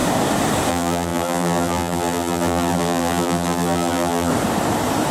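Ocean surf breaking and washing over a rocky reef shelf: a steady rush of water noise.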